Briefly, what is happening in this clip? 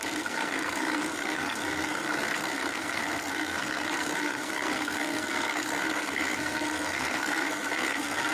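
Steady riding noise picked up by a rear-facing, seatpost-mounted Cycliq camera on a road bike moving over asphalt: an even hum with a light rattle, holding steady throughout.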